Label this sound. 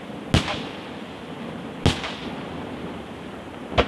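fireworks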